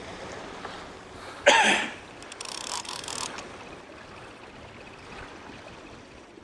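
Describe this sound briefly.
Wind and choppy waves slapping against the hull of an open fishing boat.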